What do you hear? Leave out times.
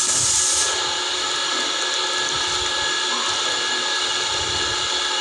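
A paperback book being handled.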